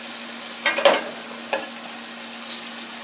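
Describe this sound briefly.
Sliced onions and sweet pepper sizzling steadily in an oiled frying pan, with a metal slotted spoon scraping and knocking against the pan as they are stirred.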